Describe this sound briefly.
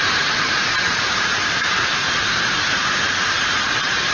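A train's horn sounds a steady tone.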